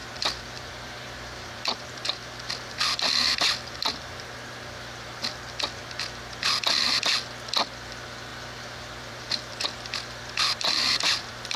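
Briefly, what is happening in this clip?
Sharp, irregular clicks and cracks with a few short crunching bursts among them: a narrow-bridged musk turtle biting and crushing a crab's shell underwater.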